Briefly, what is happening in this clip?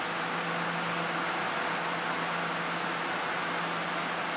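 Steady machinery hum and hiss with a low steady tone at an underground platform where a stationary EMU700 electric train waits to depart: the standing train's on-board equipment and the station's ventilation running.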